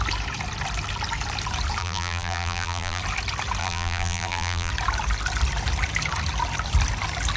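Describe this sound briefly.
Water trickling steadily from a rock spout into a whisky-barrel pond, with a steady low rumble underneath.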